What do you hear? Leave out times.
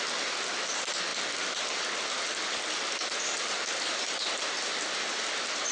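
Steady rain falling on foliage, an even hiss with sharp louder drops tapping now and then.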